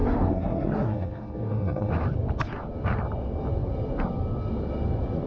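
Rider on a foam mat sliding down a water slide: a loud, steady rush and rumble of water and mat on the slide, broken by several sharp knocks or splashes.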